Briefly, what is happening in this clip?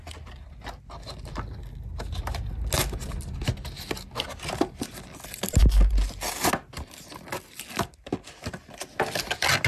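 Plastic blister packaging and its printed card and wrapper being handled, crinkled and pulled apart by hand, giving irregular crackles, clicks and tearing sounds.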